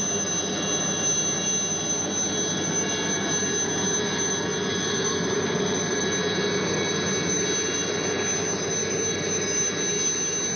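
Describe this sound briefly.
Helicopter's turbine engine and rotor running steadily on the ground: a steady high whine over a lower drone.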